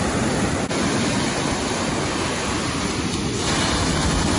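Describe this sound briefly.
Ocean surf breaking on a sandy beach.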